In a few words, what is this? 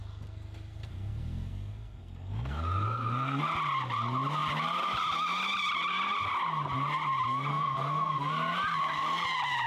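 car burnout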